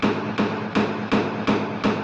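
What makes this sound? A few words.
hammer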